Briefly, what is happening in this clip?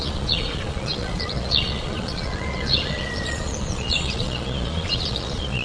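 Outdoor ambience: small birds chirping on and off over a steady low background rumble.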